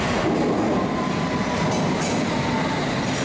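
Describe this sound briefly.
London Underground S Stock train running into the platform and braking to a stop: a steady rumble of wheels and motors throughout.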